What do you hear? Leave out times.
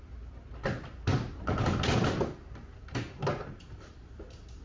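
Plastic trim pieces and fittings in a Tesla Model 3's front trunk being handled and worked loose by hand: scattered light clicks and knocks.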